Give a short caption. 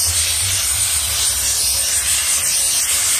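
Handheld steam cleaner jetting steam through its nozzle onto a leather car seat.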